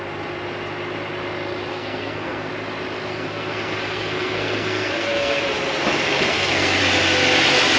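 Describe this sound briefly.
Electric multiple-unit train approaching and running past over station trackwork.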